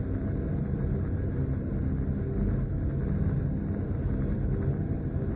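Cinematic suspense drone: a steady low rumble with long, held low tones.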